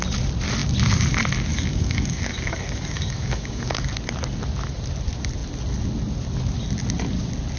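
Soft rustling and crackling with scattered small clicks over a low steady rumble; one sharper click about four seconds in.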